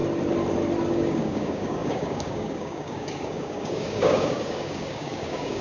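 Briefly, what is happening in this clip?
Industrial steam iron and pressing table at work.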